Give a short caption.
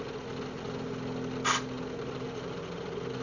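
Precision Matthews PM-727 milling machine running steadily as a 3/4-inch end mill takes a finishing cut in aluminium, cleaning up the sides to final dimension.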